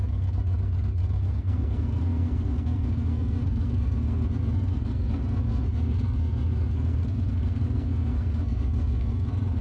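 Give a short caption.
Drag-racing Camaro's engine idling steadily, heard from inside the cockpit.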